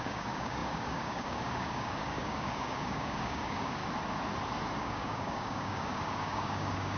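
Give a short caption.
Steady road traffic noise from cars moving through a city intersection: engine hum and tyre noise on the road surface.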